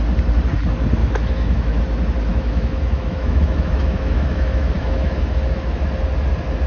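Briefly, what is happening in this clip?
Steady low rumble of Norfolk Southern diesel locomotives in a rail yard, with a faint steady hum and wind buffeting the microphone.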